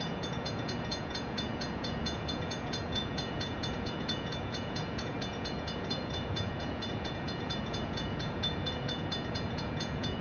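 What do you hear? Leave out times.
Freight train rolling through a grade crossing, its wheels rumbling low on the rails, with the crossing's warning bell ringing rapidly and steadily over it.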